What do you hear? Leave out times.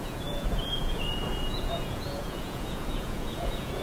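Birds calling and chirping.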